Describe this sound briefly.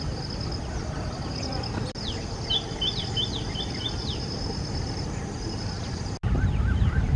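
Steady high-pitched insect trill with faint scattered bird chirps.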